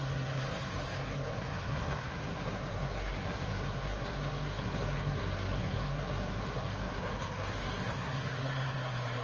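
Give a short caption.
Diesel engine of a JCB 3CX backhoe loader running while it pushes brush with its front bucket.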